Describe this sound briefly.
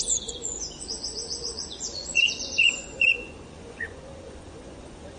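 Songbirds chirping and singing in separate short phrases of high whistled notes and fast trills, with pauses between them, over a steady low background noise.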